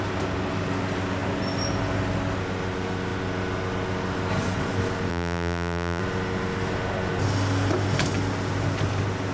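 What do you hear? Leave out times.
A steady low motor hum, with road traffic outside.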